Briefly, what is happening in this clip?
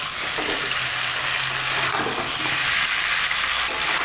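Chicken pieces and spice paste sizzling in hot oil in an aluminium kadai, a steady hiss, while a wooden spatula stirs and scrapes them, knocking against the pan in irregular clicks.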